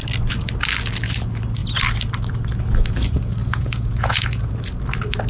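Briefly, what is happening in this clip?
Eurasian tree sparrows pecking and cracking seeds in a feeder tray close to the microphone: irregular sharp clicks and crunches.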